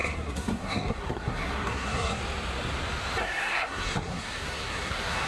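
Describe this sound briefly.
A diesel-electric passenger locomotive pulls into the station, its engine rumbling and its horn sounding as it arrives.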